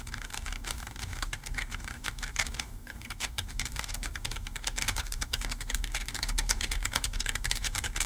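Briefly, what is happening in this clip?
Continuous fast typing on a Logitech G915 Lightspeed low-profile mechanical keyboard.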